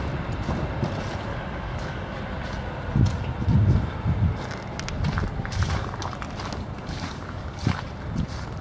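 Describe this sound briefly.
Footsteps walking along a cemetery path covered in fallen autumn leaves.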